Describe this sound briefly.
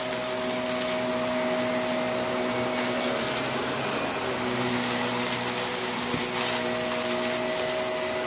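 Shark Navigator upright vacuum running steadily with its brush roll on carpet, crunching and crackling with many small clicks as it sucks up fine dirt and grit.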